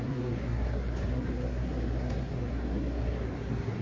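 Taiwan Railways DR3000 diesel multiple unit's diesel engines running as the train pulls out and rolls slowly past, a steady low drone with a few sharp clicks.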